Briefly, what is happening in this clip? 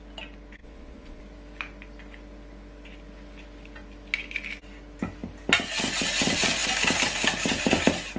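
Wire whisk beating egg yolks in a stainless steel bowl: a fast, clattering metal-on-metal rattle.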